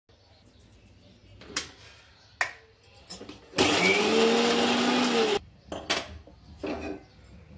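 Electric kitchen blender run in one short burst of under two seconds, its motor pitch rising as it spins up and dropping as it stops. Several knocks and clicks come before and after the burst.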